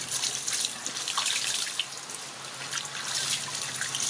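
Water poured from a plastic bowl splashing over a baby monkey's fur and running off a plastic stool.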